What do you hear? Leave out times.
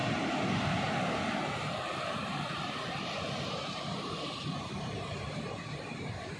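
Sea surf washing up the beach.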